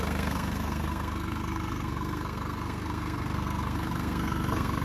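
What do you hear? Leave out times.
A new 2021 Honda 15 hp four-stroke outboard idling steadily on its first run, cooled by hose water rather than sitting in the lake.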